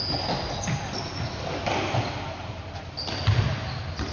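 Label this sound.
ball kick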